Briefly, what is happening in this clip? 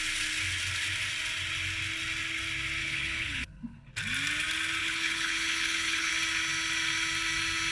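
Small electric blade grinder grinding flax seeds.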